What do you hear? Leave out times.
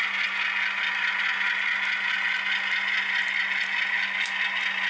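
Model train rolling along the layout's track: a continuous rapid rattle of the freight cars' small wheels over rail joints and turnouts.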